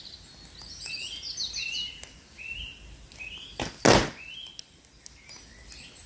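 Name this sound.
bow and arrow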